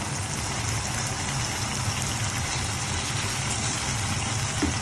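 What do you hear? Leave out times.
Sliced eggplant, onion and tomato sizzling in a frying pan as they are stirred with a slotted spatula, over a steady low hum.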